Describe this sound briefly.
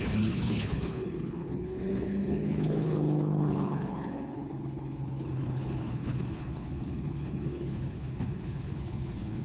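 Street traffic of cars and motorcycles cruising past, their engines running steadily.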